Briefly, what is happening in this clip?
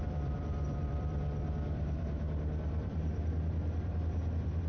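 Diesel locomotive engine running steadily, heard from inside the driver's cab.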